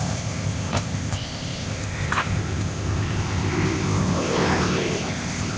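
Steady low engine rumble, like road traffic running nearby, with a sharp click about half a second in.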